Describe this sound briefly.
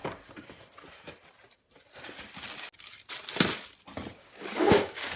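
Cardboard box and plastic wrapping being handled as a boom arm is unpacked: a single click.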